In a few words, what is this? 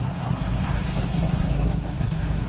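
vehicle engine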